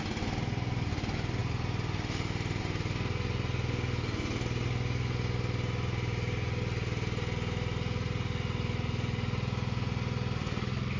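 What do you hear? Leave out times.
Small engine of a Nuoman mini excavator running steadily as the machine travels on its rubber tracks across concrete.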